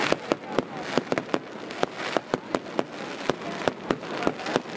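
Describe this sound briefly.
Fireworks display.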